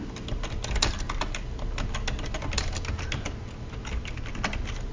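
Computer keyboard typing: an uneven run of quick key clicks as a username and password are typed in.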